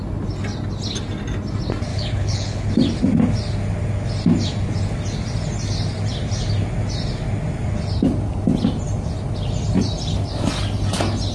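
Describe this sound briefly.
Small birds chirping steadily in the background, over a low steady hum. A few sharp clacks and taps.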